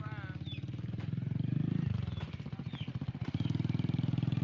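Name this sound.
truck engine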